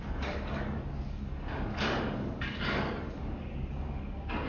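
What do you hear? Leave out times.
Steel container lashing bars clanking and scraping against the container stack and its fittings as they are hung, a string of irregular metallic knocks over a steady low hum.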